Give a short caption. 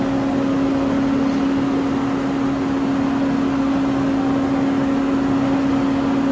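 Steady machinery drone at an airliner parked on the apron: a constant low hum over an even rushing noise, from the plane's onboard or ground-support units running.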